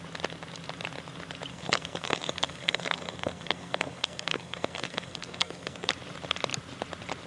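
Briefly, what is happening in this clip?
Rain pattering on a nearby surface: dense, irregular drops ticking, over a low steady hum.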